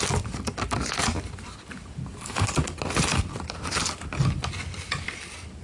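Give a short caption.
Soft cubes being broken off a block and popped out of a thin clear plastic tray by hand, with irregular sharp crackling and tearing of the plastic and cubes.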